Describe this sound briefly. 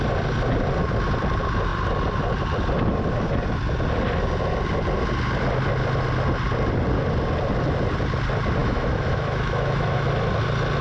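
Archive AM60 125cc single-cylinder motorcycle engine running while riding at town speeds, its note rising and falling with the throttle and gear changes.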